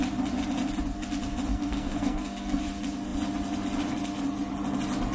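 Electric arc welding on a steel tube frame: the arc crackles and sputters continuously, over a steady low hum.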